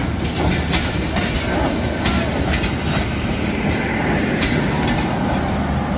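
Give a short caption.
Pakistan Railways passenger coaches rolling past close by: a steady rumble of wheels on rails with a rapid clatter of clicks as the bogies cross rail joints.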